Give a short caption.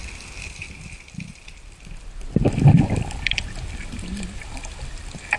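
Muffled underwater water noise picked up by a diving camera as a spearfisher swims up off the rocky bottom: low rumbling and gurgling.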